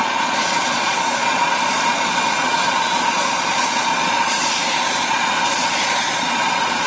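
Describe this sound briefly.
Vacmaster VQ607SFD stainless steel wet/dry vacuum (3 peak HP motor) running steadily while its hose nozzle is worked over a car's floor carpet.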